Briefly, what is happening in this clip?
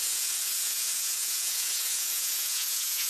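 Pressure washer wand spraying a narrow high-pressure jet of water onto brick pavers: a loud, steady hiss.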